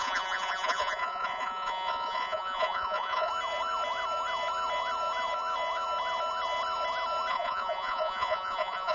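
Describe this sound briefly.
Several fire engine sirens sounding together and overlapping. Fast yelping warbles run through the first part.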